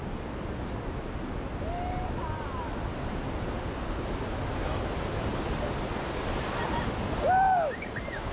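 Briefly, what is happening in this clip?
Whitewater of a big river rapid rushing steadily around an oar raft, with wind buffeting the microphone. Brief calls from a person ride over it.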